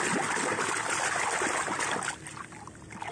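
Muddy water sloshing and splashing as a hand swishes a plastic toy truck around to rinse off the mud. The splashing eases off about two and a half seconds in and picks up again at the end.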